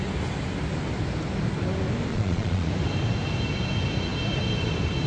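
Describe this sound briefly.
Steady low rumble of a metro station platform.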